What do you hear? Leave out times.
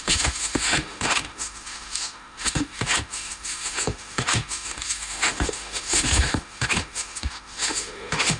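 Trading cards and foil pack wrappers being handled.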